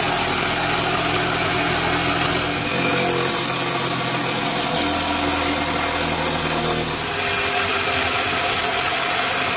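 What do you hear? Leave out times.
Corded power saw cutting through a plywood van floor, running steadily under load.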